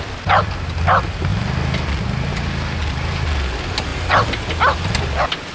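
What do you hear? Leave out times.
A dog barking a few short times over a low, steady motor hum.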